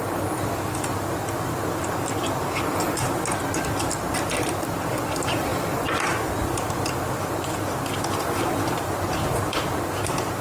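Scattered light clicks and taps of hands working copper wire into the screw terminals of white plastic two-way switches, with a few sharper clicks about two and a half, five and a half and nine and a half seconds in.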